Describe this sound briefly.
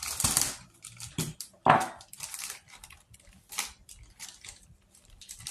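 Plastic model kit parts and clear plastic bags being handled: crinkling and rustling with scattered clicks and taps.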